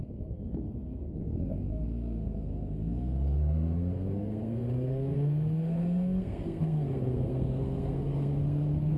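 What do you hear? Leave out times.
BMW E36 318i's four-cylinder engine heard from inside the car during an autocross run.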